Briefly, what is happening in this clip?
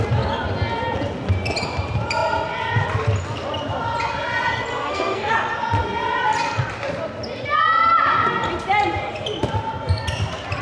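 Handball match in a sports hall: players and spectators calling and shouting, echoing in the hall, with a handball bouncing on the court floor.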